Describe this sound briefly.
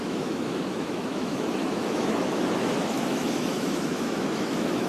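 Sea surf breaking and washing up a sandy beach: a steady rushing noise that slowly swells and eases.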